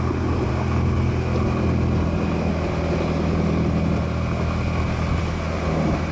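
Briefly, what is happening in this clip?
Motorbike engine running under way.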